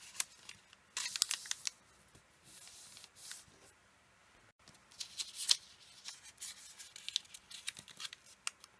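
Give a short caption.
Origami paper rustling and crinkling as it is folded and creased by hand, in irregular crisp rustles and clicks.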